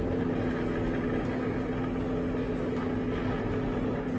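Diamond DA40 single-engine piston aircraft's engine and propeller running at takeoff power during the takeoff roll, a loud, steady drone heard inside the cockpit.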